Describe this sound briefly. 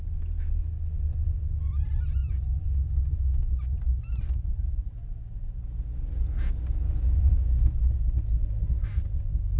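Low, steady rumble of a 4x4 driving slowly over a snowy dirt track, heard from inside the cabin, with scattered knocks and clicks and a few short squeaks from the bouncing vehicle.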